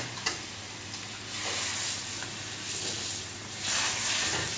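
Egg and seafood sizzling in sauce in a hot wok, the hiss swelling twice as a metal spatula and ladle stir through it. A couple of sharp knocks come right at the start.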